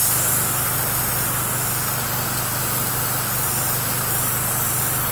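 Hobby airbrush hissing steadily as it sprays, set to low paint and high air, over the steady hum of a small airbrush compressor.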